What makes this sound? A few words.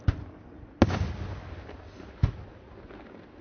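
fireworks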